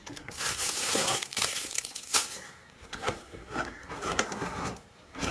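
Plastic packaging crinkling and a cardboard box rustling as a toy doll and bicycle set is lifted out by hand, with scattered light clicks and taps.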